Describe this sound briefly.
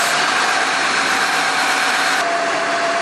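Hyster engine-installer lift vehicle running steadily at idle, a constant engine rumble with a steady whine on top.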